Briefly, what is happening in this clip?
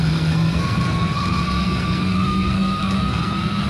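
Solaris Trolino 12 trolleybus heard from the passenger cabin: the electric traction motor's whine climbs steadily in pitch as the bus accelerates, over a low hum and road noise. Later the whine falls as the bus eases off, with one brief knock.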